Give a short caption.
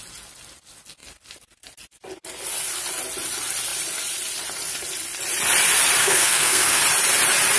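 Hot caramelized sugar in a nonstick pan sizzling loudly as a cornflour-and-water slurry is poured in and stirred with a wooden spatula.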